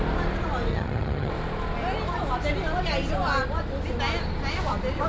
東園市場, Wanhua Dist., Taipei City - traditional market
Traditional market, traffic sound, In the alley
Taipei City, Taiwan, 25 August 2017